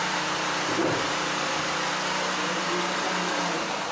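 Steady hum and hiss of workshop machinery running, with one short soft blip about a second in.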